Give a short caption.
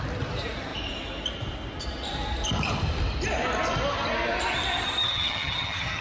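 Volleyball rally in a large echoing sports hall: the ball is struck sharply by hands several times.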